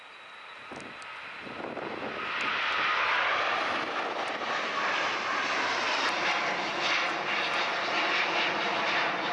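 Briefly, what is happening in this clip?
Airbus A350-1000's twin Rolls-Royce Trent XWB-97 turbofans at takeoff thrust.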